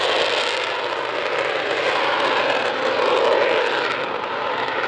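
Northrop T-38 Talon's twin General Electric J85 turbojets at takeoff power as the jet rolls down the runway: a loud, steady jet roar that dips slightly midway and swells again.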